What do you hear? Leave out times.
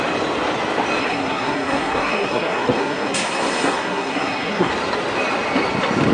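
Passenger coaches of a heritage train rolling past on steel rails, wheels rumbling and clicking.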